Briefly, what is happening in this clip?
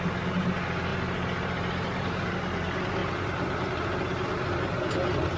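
John Deere compact tractor's diesel engine running steadily under load while it pulls a rotary cutter mowing grass and brush on a trail.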